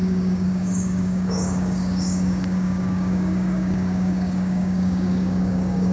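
Steady machinery hum in a concrete block plant, holding one even low tone throughout. Three short, high chirps come about a half to two seconds in.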